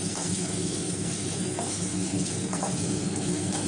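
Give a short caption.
Sliced onions sizzling in hot oil in a stainless steel kadai as they start to sauté.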